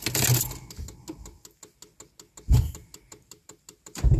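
Volvo 850 in-cabin sounds: a brief rustle, then a run of fast, even light ticks and a single clunk. About four seconds in, the engine starts to crank, using a key whose chip the immobilizer does not recognise.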